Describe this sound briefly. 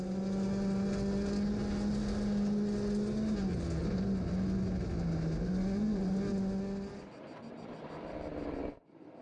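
Hyundai i20 Rally2 car's turbocharged four-cylinder engine at full stage pace on gravel, its revs rising and falling again and again through gear changes.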